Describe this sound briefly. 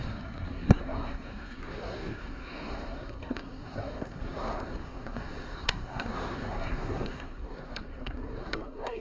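A mountain bike ridden along dirt singletrack, heard from the handlebars: a low rumble of tyres and frame with scattered clicks and knocks.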